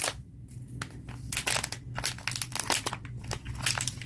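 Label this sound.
foil bag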